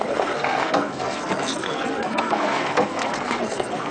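River water washing and splashing against the side of a small boat under way, an even rushing sound with small irregular splashes through it.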